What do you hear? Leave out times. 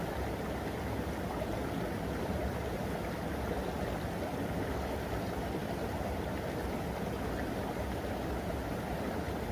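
Steady rush of a small waterfall pouring into a stream pool, a constant even wash of water noise.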